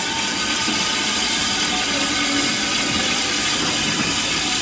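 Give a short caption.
WD Austerity 2-10-0 steam locomotive pulling away with its train of coaches, a steady mix of steam exhaust and rolling wheels.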